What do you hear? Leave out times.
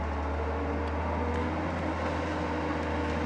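The NOE 170-6R skidder's 6.7-litre six-cylinder diesel engine running steadily as its crane handles logs.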